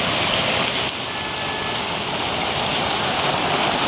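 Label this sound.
fountain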